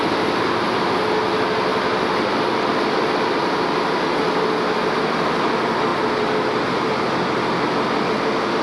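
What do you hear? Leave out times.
Loud, steady din of a bulk carrier's engine room, with machinery running continuously: a dense rush of noise with a steady hum in it.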